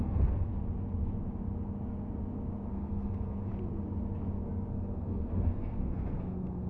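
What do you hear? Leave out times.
Scania OmniCity bus's diesel engine and drivetrain heard from a passenger seat as the bus drives, the engine note rising and falling several times with speed and gear changes.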